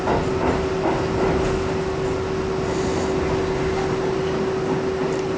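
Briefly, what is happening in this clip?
R62A subway car running on the rails, heard from inside the car.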